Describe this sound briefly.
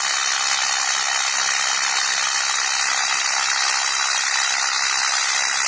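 AC TIG welding arc on aluminum.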